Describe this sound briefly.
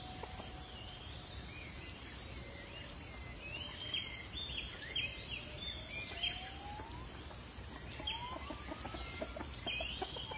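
Forest ambience: a steady high insect drone, many short bird chirps and a few slow whistled calls that rise and fall.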